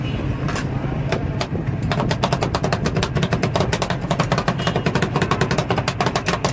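Two steel spatulas striking a stainless-steel ice-cream cold plate, chopping sauce into the ice-cream mix. A few single taps come first, then a rapid, continuous metallic clatter from about two seconds in, over a steady low hum.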